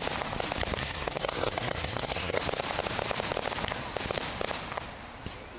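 Aerial fireworks bursting with dense, rapid crackling, many small pops close together, thinning out about four and a half seconds in to a few separate pops.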